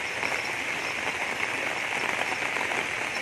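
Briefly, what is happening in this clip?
Steady rushing water noise from rain and a fast-flowing, swollen river in flood.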